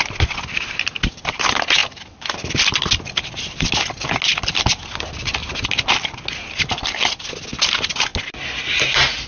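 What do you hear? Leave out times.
Paper being folded and creased by hand along an aluminium triangle straightedge: irregular rustling, scraping and crackling of the paper, with short sharp clicks as the paper and triangle are pressed against the table.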